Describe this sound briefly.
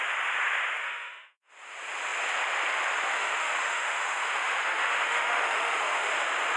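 Surf breaking and washing up a gravel beach: a steady rushing hiss that swells and eases with the waves.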